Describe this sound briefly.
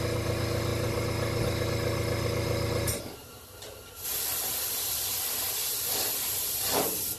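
A small airbrush air compressor runs with a steady motor hum.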